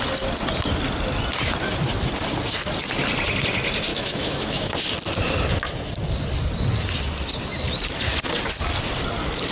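Close handling sounds of a ballpoint pen writing a log entry on a slip of paper: faint scratching with a handful of separate small clicks and taps, over quiet outdoor background.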